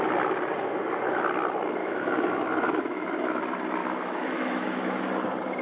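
Mil Mi-8 helicopter running: a loud, steady rush of twin-turbine and rotor noise with a constant low hum under it.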